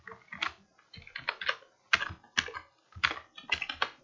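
Computer keyboard typing: an irregular run of short, quick keystrokes.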